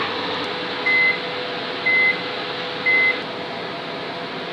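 Microwave oven beeping to signal the end of its cycle: three short high beeps about a second apart, over a steady hum.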